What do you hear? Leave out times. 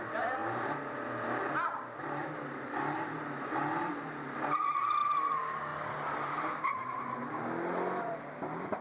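Drag-racing pickup trucks, a Toyota Hilux Vigo and an Isuzu D-Max, revving their engines with tyre squeal from wheelspin, mixed with people talking.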